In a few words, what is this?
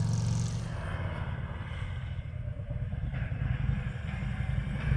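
motorcycle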